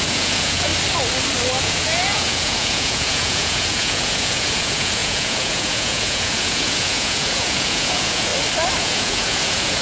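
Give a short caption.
Dozens of ground-level fountain jets splashing onto stone paving: a steady hiss of falling water.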